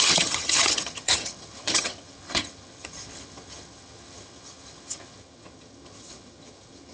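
Pokémon card booster pack's foil wrapper torn open and crinkling for about two seconds, followed by a few faint clicks and rustles as the cards are pulled out and handled.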